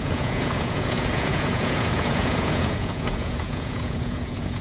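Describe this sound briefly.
Heavy rain from a hurricane storm band pattering steadily, heard through a window, with gusts of wind.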